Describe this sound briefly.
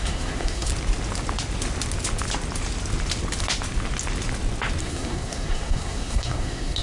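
Dry brush and twigs burning where a Kilauea pahoehoe lava flow advances into them: scattered sharp crackles and pops over a steady low noise.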